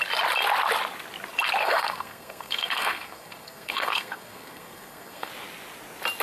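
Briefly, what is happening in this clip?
An axe chopping through thin ice at the edge of shallow water.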